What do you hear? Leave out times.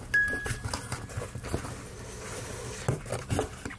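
Thin laser-cut plywood being handled: scattered light clicks and taps as a flexible slatted wooden strip is pressed and worked around a round wooden base.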